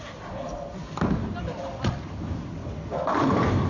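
Bowling ball hitting the pins, a loud clatter starting about three seconds in and lasting most of a second, after two sharp knocks in the alley.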